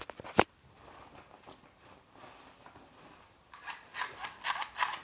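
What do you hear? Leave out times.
Sharp clicks and knocks.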